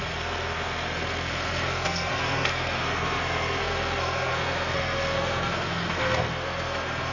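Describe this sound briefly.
Four-wheel-drive Mahindra tractor's diesel engine running steadily while its front loader pushes into a dirt pile.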